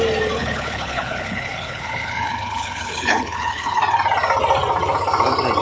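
Eicher 485 tractor's three-cylinder diesel engine running under load while it pulls a cultivator through soil, a steady low chugging that grows louder from a little past the middle.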